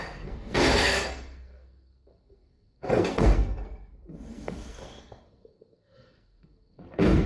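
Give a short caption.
Heavy thuds of a loaded barbell with bumper plates during a clean and jerk: the bar catching on the shoulders and the lifter's feet stamping on the platform.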